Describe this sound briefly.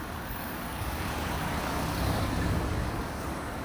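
Street traffic.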